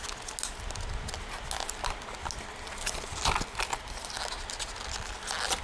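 Small cardboard package being pulled and torn open by hand: irregular crackles and sharp snaps of card, the loudest about half a second in and again about three and a half seconds in.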